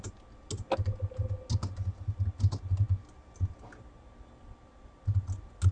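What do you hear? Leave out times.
Typing on a computer keyboard, with clicks in irregular spurts.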